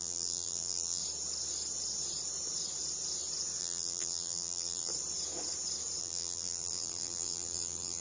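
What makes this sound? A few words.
insects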